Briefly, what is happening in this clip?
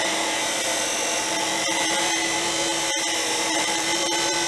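Abrasive chop saw (2 HP cut-off saw) running and cutting through steel, a steady motor whine over a grinding rasp.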